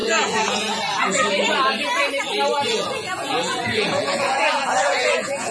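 Crowd chatter: many people talking at once in overlapping voices, with no single speaker standing out.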